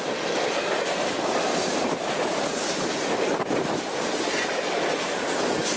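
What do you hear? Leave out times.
Empty centerbeam flatcars of a freight train rolling past at speed, a steady clatter of steel wheels on the rails.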